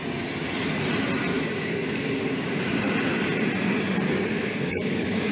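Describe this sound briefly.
PKP Intercity passenger coaches rolling past close by as the train pulls out of the station.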